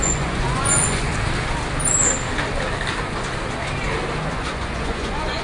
Zhongzheng St., Luodong Township - walking in the Market
Rainy Day, Walking in the traditional market, Zoom H4n+ Soundman OKM II
Yilan County, Taiwan, 7 November 2013